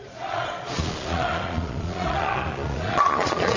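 Bowling ball rolling down the wooden lane with a low rumble, then crashing into the pins about three seconds in, with crowd voices in the hall.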